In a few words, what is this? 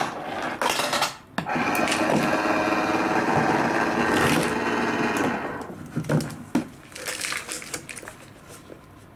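vending machine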